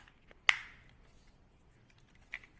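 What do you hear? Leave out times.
Handling noise from battery-powered electric salt and pepper grinders.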